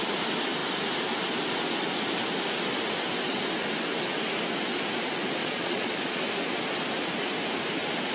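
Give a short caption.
Monsoon-swollen mountain stream rushing over granite rapids, a steady loud wash of white water.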